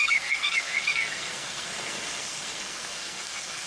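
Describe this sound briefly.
Wild birds calling in a marsh.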